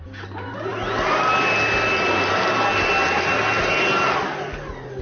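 Xiaomi cordless stick vacuum running with its floor head pushed over a shag rug, in a final test of the rolling brush after a broken wire inside the brush was replaced. It comes up about a second in, rising in pitch, runs steadily with a high whine over a hiss, and fades away near the end.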